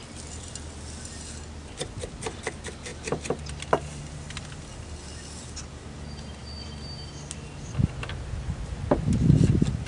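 Gritty bonsai soil mix of Turface, pine bark and diatomaceous earth being spooned into a terracotta pot around a seedling, making a run of small clicks and rattles as the grains fall. Near the end comes a louder rustle as the soil is worked down around the roots. A low steady hum runs underneath.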